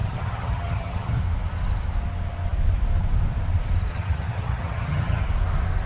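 Wind buffeting the microphone in a low, uneven rumble, with a few faint, short high chirps now and then.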